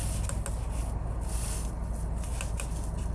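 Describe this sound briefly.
A handful of sharp clicks, several in quick pairs, from control buttons pressed to page through the Land Rover Defender's instrument-cluster menus. Under them runs the low steady hum of the Defender's 3.0-litre straight-six idling, heard from inside the cabin.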